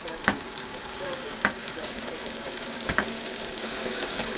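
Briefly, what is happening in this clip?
Model Baldwin steam locomotive and its short goods train running on model railway track: a faint steady hiss with a few sharp, irregularly spaced clicks.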